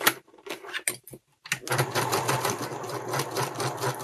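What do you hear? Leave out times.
Electric sewing machine stitching a short basting seam: a few light clicks of handling.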